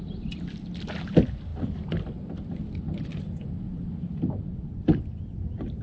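Water lapping against a bass boat's hull under a steady low hum. Two sharp knocks on the boat break it, the louder about a second in and another about four and a half seconds in.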